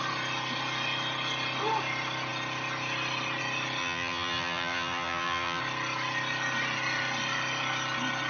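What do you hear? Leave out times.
Steady mechanical hum of running machinery, holding an even pitch and level with no rhythm or sudden changes.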